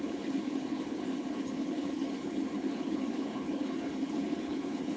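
Gas forge burner running steadily: an even, low rushing sound that does not change.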